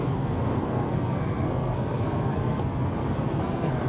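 Steady low hum of an airliner cabin, with no change in pitch or level.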